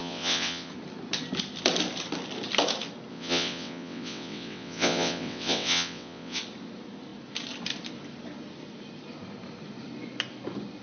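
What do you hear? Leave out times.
Ragdoll kittens playing: irregular clicks and taps of their claws and paws on a hardwood floor as they chase and bat string toys about.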